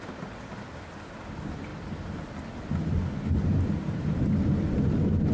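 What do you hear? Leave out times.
Steady rain with rolling thunder.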